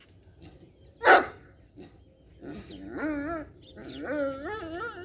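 A dog gives one loud, sharp bark about a second in, then two long howls that waver in pitch, each about a second long.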